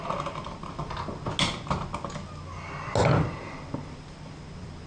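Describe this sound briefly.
Irregular small clicks and taps of a GFCI receptacle and its wires being handled in a wall electrical box.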